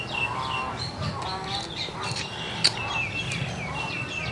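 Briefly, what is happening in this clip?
Birds calling in the background: a long run of quick, repeated high chirps, with softer, lower calls in between.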